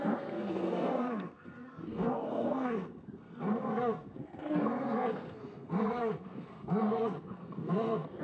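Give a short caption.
Two male lions roaring in turn.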